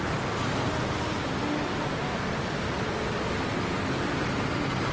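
Steady city street traffic: a continuous wash of vehicle engines and tyre noise from passing road traffic.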